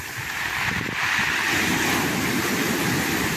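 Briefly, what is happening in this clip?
Sea waves breaking and washing up the beach.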